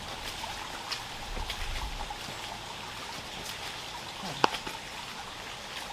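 Steady outdoor background rush like running water, with scattered faint ticks and one sharper click about four and a half seconds in.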